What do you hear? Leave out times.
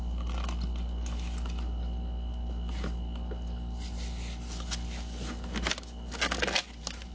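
Gloved hands turning a hollow ice ball frozen in a balloon, the ice giving scattered crackles and taps while unfrozen water sloshes inside the shell. A steady low hum runs underneath.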